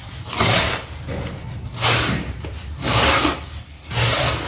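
Hands rubbing semolina mixed with margarine and oil between the palms and against a wooden bowl: four soft, gritty swishes, about one a second, as the fat is worked into the grain.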